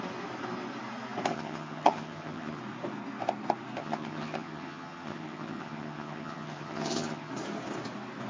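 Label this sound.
kitchen sounds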